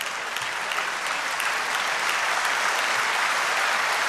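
Audience applauding in a large hall. The applause builds over the first couple of seconds, then holds steady.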